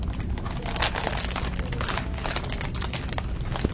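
A shiny plastic package crinkling and crackling as it is handled and carried, most densely from about a second in until halfway through.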